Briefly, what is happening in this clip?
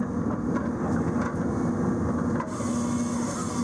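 Diesel engine and hydraulics of a log loader working steadily under load while its Rotobec grapple saw runs in short bursts, cutting through a big stump on a pushed-over tree. The saw is bumped a little at a time so the heavy stump doesn't pinch or drop on the bar.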